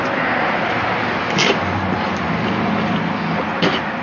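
Steady background hum with two sharp clicks, about one and a half and four seconds in, from a knife handled on the table while a catfish is cut.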